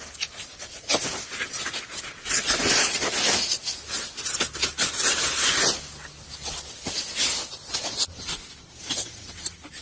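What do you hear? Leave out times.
A knife cutting and prying into the fibrous boot of a sabal palm, with dry fronds and palm fibre crackling and tearing.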